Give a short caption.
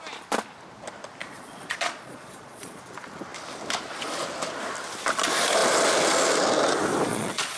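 Skateboard wheels rolling on concrete.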